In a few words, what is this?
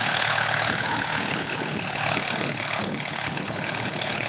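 tractor engine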